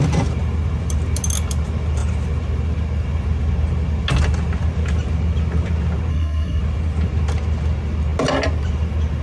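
Sharp metal clinks of a hand tool working the oil drain plug loose under an Onan MicroLite 2800 generator: a few scattered clicks, the loudest about four seconds in and a close double clink near the end, over a steady low hum.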